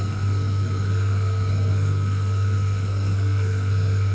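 Steady low electrical hum with a faint, even hiss behind it, unchanging throughout.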